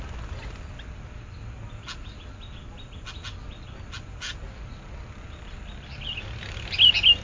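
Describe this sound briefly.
Sooty-headed bulbuls chirping over steady outdoor background noise.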